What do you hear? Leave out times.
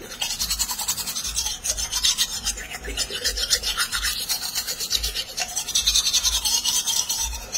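Manual toothbrush scrubbing teeth, the bristles rasping in stretches of back-and-forth strokes broken by short pauses.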